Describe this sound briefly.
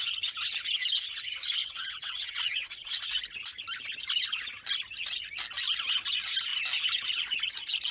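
Budgerigars chattering: a continuous, dense stream of quick chirps and warbling.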